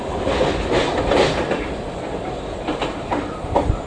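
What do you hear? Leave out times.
Freight train wagons rolling away over jointed track, their wheels clacking. The rumble fades steadily as the train recedes.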